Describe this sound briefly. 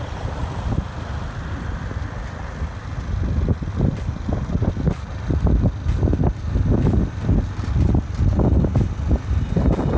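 Road vehicle driving, heard on board: a steady low engine and road rumble.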